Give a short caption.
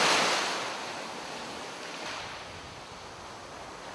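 Small sea waves breaking on a sandy beach.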